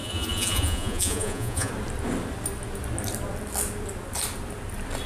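Close-miked eating sounds: wet squishing of rice mixed with sambar being taken up by hand, and chewing with soft smacks and clicks. A low steady hum runs underneath.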